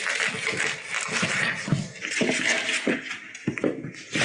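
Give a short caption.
Several four-week-old collie puppies eating kibble from a plastic trough: an irregular run of small clicks and clatters of kibble against the tray, with chewing.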